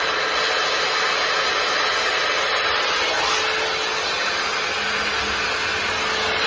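Babyliss hot air styling brush running steadily, its fan blowing a continuous rush of air as it is drawn through the hair. A faint steady whine joins about halfway through.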